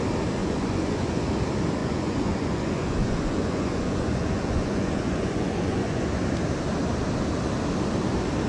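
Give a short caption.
Steady, dense rushing noise with no clear pitch or rhythm.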